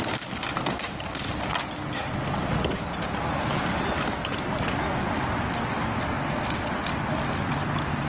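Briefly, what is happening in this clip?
Irregular sharp knocks and clacks of rattan sword and spear blows landing on a shield and armour during SCA armoured sparring.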